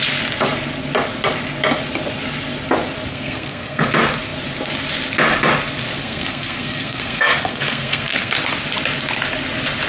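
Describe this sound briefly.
Tomatoes and onions sizzling as they fry in a stainless steel sauté pan, with scattered knocks and scrapes of a wooden spatula against the pan as it is stirred.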